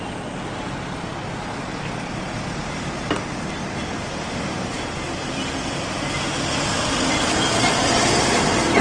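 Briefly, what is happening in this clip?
Steady road traffic noise.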